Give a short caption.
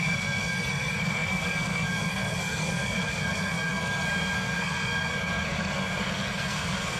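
Dassault Rafale M's twin Snecma M88 turbofans running steadily on the ground. A high-pitched whine sits over a low rumble, with no rise or fall in power.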